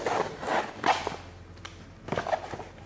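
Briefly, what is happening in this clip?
A small cardboard gift box being handled and opened.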